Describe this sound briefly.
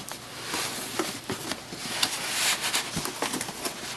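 Cardboard and paper packaging being handled.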